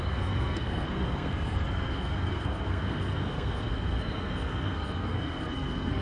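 Steady low background rumble with a constant high-pitched tone over it.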